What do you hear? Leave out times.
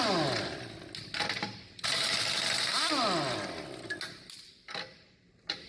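Air impact wrench hammering the lug nuts loose on a semi truck's steer wheel.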